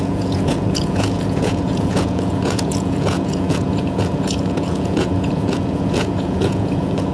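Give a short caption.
Close-miked eating: bites and crunchy chewing of a crisp fried snack.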